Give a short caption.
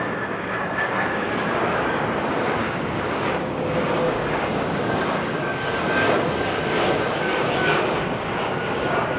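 Boeing 747 Global SuperTanker's jet engines running: a steady rush of jet noise with a high whine that slides slowly down in pitch.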